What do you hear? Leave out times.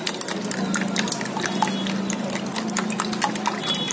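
Raw eggs being beaten with a balloon whisk in a glass bowl: fast, continuous wet sloshing with a rapid run of light clicks as the whisk wires strike the glass.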